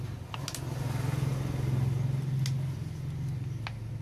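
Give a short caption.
A motor vehicle engine running with a steady low hum.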